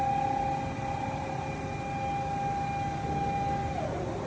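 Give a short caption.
SNK RB-200F gantry machining center running with a steady mid-pitched whine over a constant lower hum.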